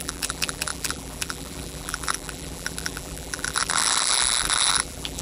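Small rusty brushed DC motor from an RC boat, once seized, spinning up with a high-pitched whir for about a second when its clips make contact, then stopping. Before it come a few light clicks of alligator clips being fitted to the terminals.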